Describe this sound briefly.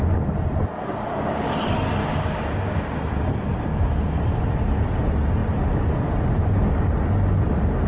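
Steady road noise of a car driving at highway speed.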